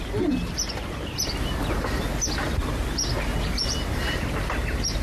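A bird chirping faintly: a run of short high chirps, roughly one every second, over quiet outdoor background noise.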